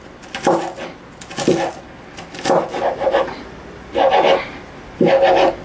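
Kitchen knife cutting strips of sliced pork on a plastic cutting board. Three sharp knocks of the blade on the board come about a second apart, then two longer slicing strokes near the end.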